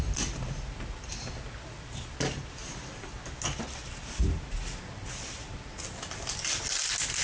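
A few light clicks and taps of trading cards and plastic card holders being handled, then from about six and a half seconds in, the crinkling of a foil trading-card pack being torn open, growing denser near the end.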